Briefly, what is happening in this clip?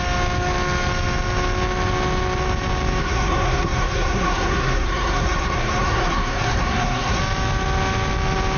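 AXN Floater-Jet RC plane's electric motor and pusher propeller running steadily in flight, heard from a GoPro mounted on the plane, with wind rushing over the microphone.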